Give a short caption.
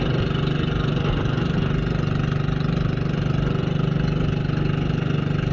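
Outrigger boat's engine running steadily under way.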